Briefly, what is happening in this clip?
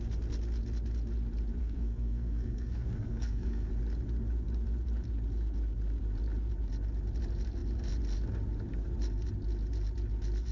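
Car in motion, heard from inside the cabin: a steady, deep rumble of engine and road noise.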